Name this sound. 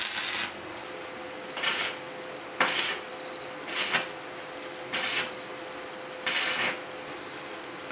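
angle grinder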